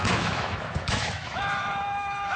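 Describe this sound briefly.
Black-powder blank gunfire from a re-enactment battle.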